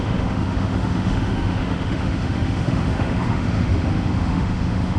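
1959 Ford 841 Powermaster tractor's four-cylinder petrol engine running steadily, an even low rumble.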